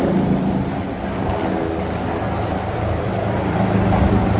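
A steady engine drone under a wash of outdoor noise, with no clear rise or fall in pitch.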